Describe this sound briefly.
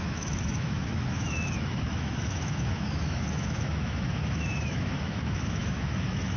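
Steady rushing noise of the river flowing, with wind on the microphone.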